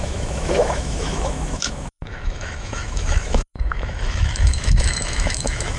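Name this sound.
water splash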